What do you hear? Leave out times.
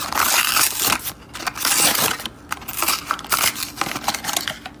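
Hot Wheels blister pack being torn open.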